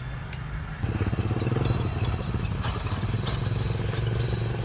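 Motorcycle engine running at a steady pitch. It cuts in about half a second in and cuts off abruptly near the end.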